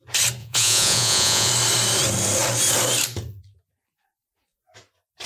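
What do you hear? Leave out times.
Cordless drill turning a 7/8-inch spade bit on a long extension through a wooden ceiling joist.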